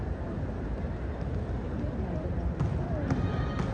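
Volleyballs being struck and bouncing on an indoor court during warm-up passing: a few sharp smacks in the second half, over the steady chatter of an arena crowd.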